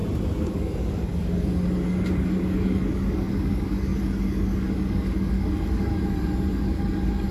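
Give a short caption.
Cabin noise of a Boeing 737-900ER taxiing: a steady low rumble from its CFM56-7B engines at taxi power and the wheels on the taxiway.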